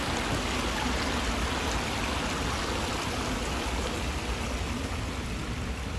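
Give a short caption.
Shallow brook babbling over small rock cascades.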